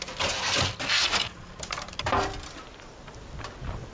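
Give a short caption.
Crushed Pringles crisps crunching and rustling as chicken drumsticks are pressed and rolled in them, a run of irregular crackles.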